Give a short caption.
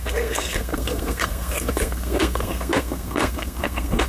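Close-miked mukbang eating: chewing of tteokbokki rice cakes in creamy mala rosé sauce, with many wet mouth clicks and occasional scrapes of a wooden spoon and chopsticks in the bowl.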